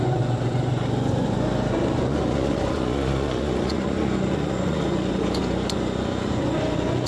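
Motorcycle engine running steadily while riding over a rough dirt forest track, with a few sharp clicks in the second half.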